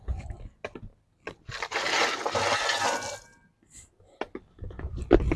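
Shovel scooping gravel and tipping it into a post hole: a grainy pour lasting about a second and a half near the middle, with scattered scrapes and knocks of the shovel around it.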